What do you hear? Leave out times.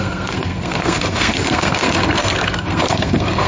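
Paper bag crinkling and rustling under hands, in irregular crackles, as paper pieces are pressed flat onto it.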